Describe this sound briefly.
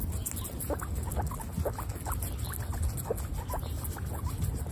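Several guinea pigs chewing strips of raw red bell pepper.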